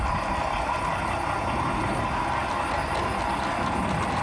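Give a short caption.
A 16mm-scale garden railway locomotive running along the track with its train of small open carriages, a steady mechanical running sound.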